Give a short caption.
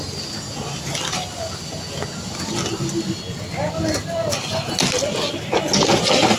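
Rustling of pepper-plant leaves and wire fencing with a few sharp clicks as a ripe red bell pepper is picked by hand.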